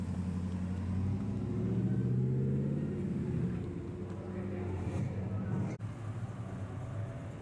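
Dodge Dakota pickup's engine idling, then revving and rising in pitch as the truck pulls away. After a cut near the end, other engines idle steadily as two late-1960s Dodge Darts roll up.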